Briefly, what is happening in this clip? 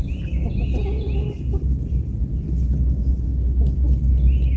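Backyard hens clucking and calling.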